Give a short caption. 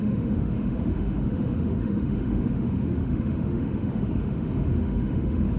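Steady low rumbling background noise, unchanging throughout, with no distinct events.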